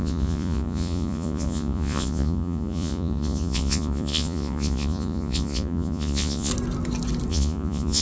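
Stainless steel watch bracelet being handled and flexed, giving many small irregular clicks and crackles from its links. A steady low hum runs underneath.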